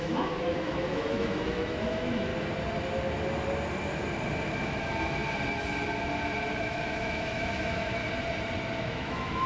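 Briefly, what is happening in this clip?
Six-car Kintetsu electric train made up of 2410, 9020 and 1422 series cars pulling away: its traction-motor whine climbs in pitch as it gathers speed, over heavy wheel-on-rail running noise.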